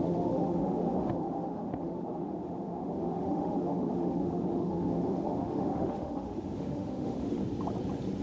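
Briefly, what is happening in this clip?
Steady, muffled underwater rumble of circulating water in a reef aquarium tank, with a low hum from the tank's pumps running under it.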